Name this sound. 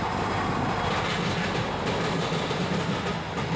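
freight train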